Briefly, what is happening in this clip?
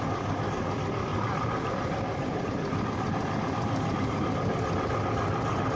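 Automatic tissue-paper log saw machine running steadily and loudly, a constant whine over a mechanical hum.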